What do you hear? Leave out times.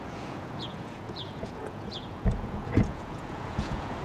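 Car door being handled and shut.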